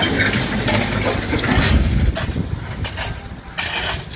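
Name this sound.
shovel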